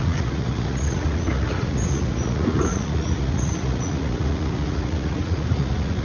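A faint series of about eight short, high chirps, roughly two a second, from a small animal, over a low steady outdoor rumble.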